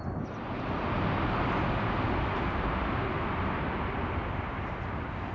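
Boeing 747 freighter's four jet engines on final approach just before touchdown: a broad, loud roar that starts suddenly about half a second in, peaks soon after and slowly fades. A few high chirps are heard before it.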